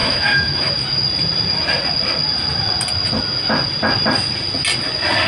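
Eating sounds: chewing, with a few short clicks of a metal spoon against the plate about three and a half to four and a half seconds in, over a steady high-pitched whine.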